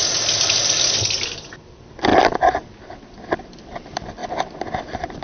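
Water running from a tap for about two seconds, then cut off, followed by one loud knock and a few light clicks and handling sounds.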